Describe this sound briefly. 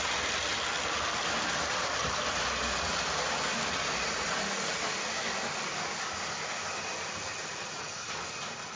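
Märklin H0 F800 model steam locomotive running on metal track.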